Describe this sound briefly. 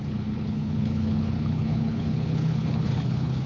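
Auto-rickshaw engine running steadily, heard from inside the rickshaw's cabin.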